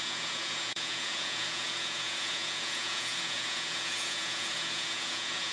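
Shop vacuum running steadily while a handheld rotary tool grinds bevels on the upper transfer ports of a chainsaw cylinder with a diamond ball burr. The sound breaks off for an instant about half a second in.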